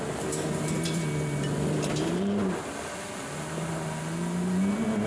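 2025 Ram 1500 RHO's 3.0-litre twin-turbo Hurricane straight-six pulling hard on a dirt track: the engine note climbs, drops suddenly a little under three seconds in as the throttle comes off or a gear changes, then climbs again. A few sharp ticks of loose gravel sound in the first couple of seconds.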